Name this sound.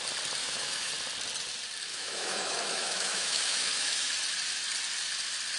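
rain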